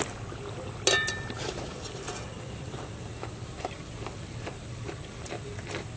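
A single sharp metal-utensil clink about a second in that rings briefly, followed by scattered faint clicks and taps over a low steady hum.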